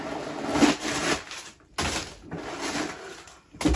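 Crumpled packing paper rustling and crinkling as it is pulled out of a stuffed backpack, in two stretches with a short break between them, then a low thump near the end.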